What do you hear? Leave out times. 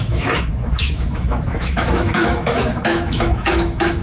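A man eating.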